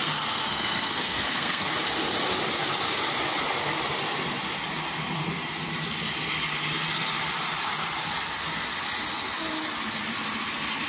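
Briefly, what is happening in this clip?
Battery-powered toy train running on plastic track: the whirr of its small electric motor and the rattle of plastic wheels on the rails, steady, growing a little louder and softer as it goes.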